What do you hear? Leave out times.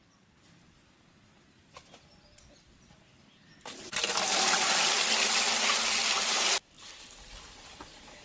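Water poured in a heavy stream from a steel pot into another steel vessel.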